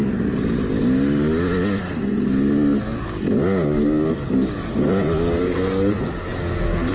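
Yamaha YZ250 dirt bike engine under the rider, revving up and backing off repeatedly as it accelerates along a motocross track, its pitch climbing and dropping with each pull of the throttle.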